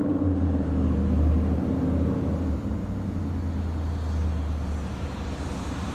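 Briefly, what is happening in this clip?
Chevrolet C-10 pickup's chrome-dressed 502 big-block V8 running with a deep exhaust rumble as the truck drives.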